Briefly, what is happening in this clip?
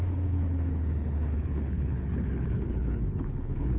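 Kawasaki Z750 inline-four engine running while the motorcycle is ridden.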